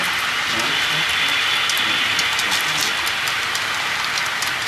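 HO scale model freight train rolling past: a steady rushing of small metal wheels on the track, with irregular light clicks.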